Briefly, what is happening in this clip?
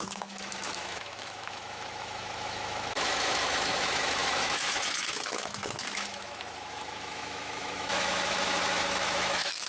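A car engine idling as the car's tyre rolls over hard plastic toys one after another.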